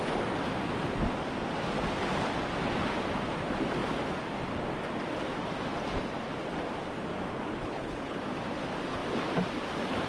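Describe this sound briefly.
Whitewater rapid rushing steadily close around a kayak, with wind buffeting the microphone and a couple of brief louder peaks.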